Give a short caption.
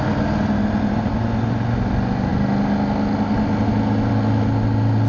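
KTM V-twin motorcycle engine pulling steadily while riding, with wind and road noise on the fork-mounted camera.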